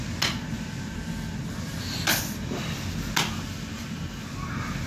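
Three sharp knocks, a second or two apart, from inside a Hatchimals toy egg: the toy's beak pecking at the shell as it hatches.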